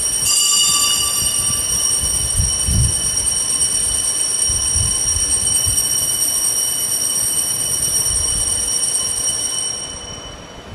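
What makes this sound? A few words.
bell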